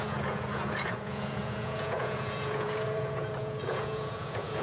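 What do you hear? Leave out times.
Hydraulic excavator engine running steadily, with a whine that rises and falls as its clamp attachment grabs, lifts and sets packs of concrete dike blocks. Several sharp knocks of concrete against concrete or steel are heard along the way.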